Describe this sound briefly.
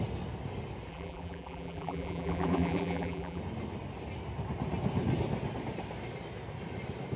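Sanghamitra superfast express passing close at speed.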